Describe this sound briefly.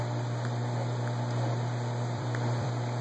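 Steady low electrical hum with a faint hiss, and a few very faint ticks.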